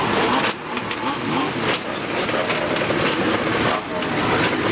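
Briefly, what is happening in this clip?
Several classic motorcycles running at once with loud exhaust, their engines idling and being blipped and revved, with crowd talk mixed in.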